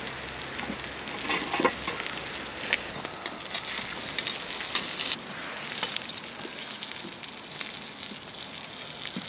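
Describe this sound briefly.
Flattened whole chicken and a pan of vegetables in oil sizzling on a grill grate over wood embers, with scattered small pops and crackles.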